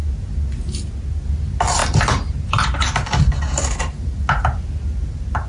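A metal tablespoon scooping and scraping coarse-ground coffee in an electric coffee grinder's cup, levelling each spoonful: a quiet run of short scrapes and clicks starting about two seconds in.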